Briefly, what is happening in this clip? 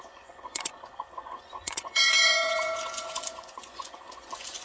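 Keurig single-serve coffee maker brewing into a paper cup: a faint pump hum.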